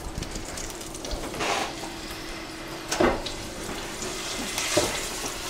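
Pancetta and vegetables sizzling faintly in a hot stainless steel sauté pan while a spatula stirs and scrapes them, with a few sharper scrapes against the pan.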